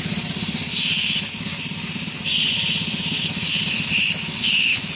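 Compressed-air blow gun hissing in several short blasts over a steady hiss, blowing dried rubber finger caps off their moulds. A steady low hum runs underneath.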